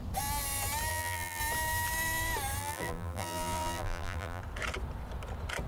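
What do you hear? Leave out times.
Canon camcorder being worked by hand: a few switch and button clicks.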